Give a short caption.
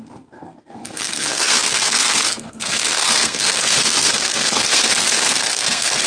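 Clear plastic wrapping crinkling as it is handled and pulled off a small package by hand.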